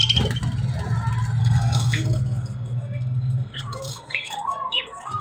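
Budgerigars chirping and warbling in short calls while feeding at a seed dish, over a steady low hum that stops about three and a half seconds in.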